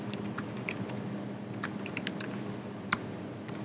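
Soft typing on a computer keyboard: quick, irregular key clicks as a line of text is typed into a terminal, then Enter pressed. One keystroke about three seconds in is sharper than the rest.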